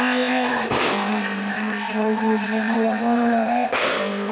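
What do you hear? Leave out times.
Rally cars at full throttle on a tarmac stage, one after another, among them a Porsche 911: engines revving up through the gears with repeated upshifts. The sound changes abruptly several times as one car gives way to the next.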